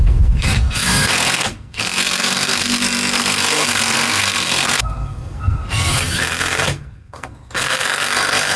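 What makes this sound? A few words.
drill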